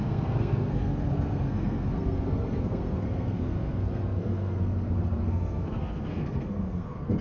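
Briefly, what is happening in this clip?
Alexander Dennis Enviro300 bus's diesel engine heard from the rear of the passenger cabin, running with its pitch rising and falling several times.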